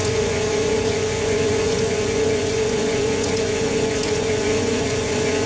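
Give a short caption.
Fishing boat's engine and hydraulic hauling gear running steadily as the urchin drag is winched back aboard: a loud, even drone with a constant pitched whine.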